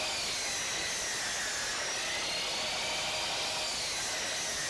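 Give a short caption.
Ridgid 12-inch miter saw running with a Diablo 44-tooth general-purpose blade, cutting through a pine 2x8. Steady saw noise with a whine that wavers up and down as the blade works through the wood.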